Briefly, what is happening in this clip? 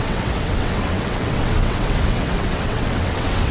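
Iguazu Falls' huge cascades of water pouring down, a loud, steady rush of falling water without a break.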